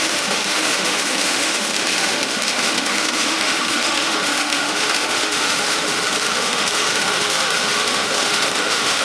Villard-sur-Doron, France - Fonte des neiges
Chute d'eau de fonte des neiges sur une toiture en tôle d'acier, au restaurant du mont Bisanne.